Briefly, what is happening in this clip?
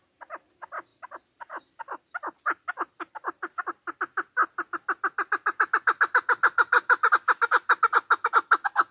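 Male chukar partridge giving its rally call.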